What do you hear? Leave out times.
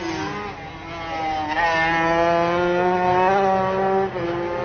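125 cc two-stroke underbone racing motorcycles accelerating, their engine note climbing steadily in pitch. There are about three rising runs.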